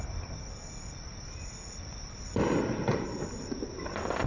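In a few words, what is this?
fireworks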